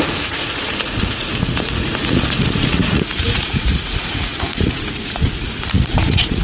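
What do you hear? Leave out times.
Diced yellow bell pepper and onion sizzling in hot oil in a black kadai, stirred with a large perforated metal ladle that clicks and scrapes against the pan.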